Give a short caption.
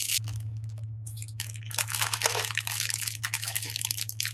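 Plastic piping bags full of water beads crinkling in the hand and being snipped open with scissors, with the beads pouring out and spilling onto a glass dish of more beads. The crackling comes in long stretches with short pauses between them.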